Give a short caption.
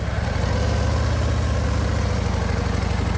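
Harley-Davidson Road Glide's V-twin engine running steadily at low revs as the motorcycle pulls away.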